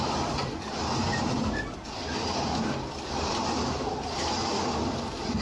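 Recovery truck's winch running steadily as a car is let down the truck's ramps, the sound swelling and easing about once a second, with a single sharp clunk about five seconds in.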